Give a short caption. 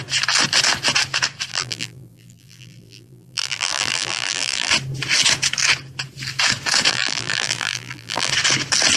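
Beaver gnawing: runs of rapid, rough scraping and crunching bites.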